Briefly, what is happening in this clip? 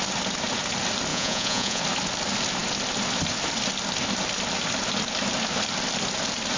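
Heavy rain pouring steadily.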